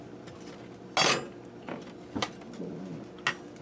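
Metal spatula clanking against kitchen dishes. There is one loud clank about a second in and a few lighter clinks after it.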